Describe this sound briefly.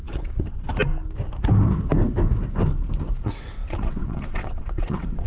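Irregular knocks, thuds and rattles from a loaded cargo bed, holding tile boxes and cement bags, jolting over rough ground, over a constant low rumble.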